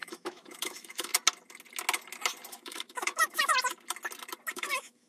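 Hands working a new rubber bellow gasket onto the tub rim of a Whirlpool Duet front-loading washer: a busy run of scratchy clicks and rubber rubbing, with short squeaks about three and a half seconds in and again a second later.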